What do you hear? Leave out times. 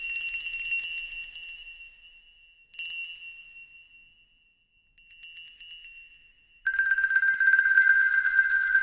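Bell-like metallic tones in the performance's soundtrack: three high struck chimes, each ringing out and fading.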